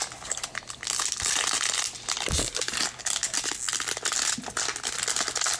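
Foil wrapper of a 2019 Donruss Optic baseball card pack crinkling and crackling as hands work it and tear it open, with a soft thump about two seconds in.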